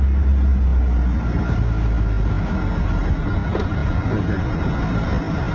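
Engine and road noise of a moving car heard from inside its cabin: a deep drone that eases off about one and a half seconds in, then a steady rumble with a faint high whine.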